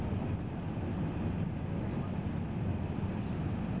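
Steady low cabin noise of an Airbus A380 descending on approach: the even rush of airflow over the fuselage mixed with engine hum. A brief faint high hiss sounds about three seconds in.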